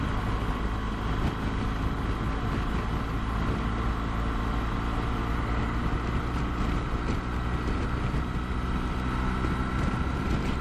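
Motorcycle engine running at a steady cruise, with rushing road and wind noise over it.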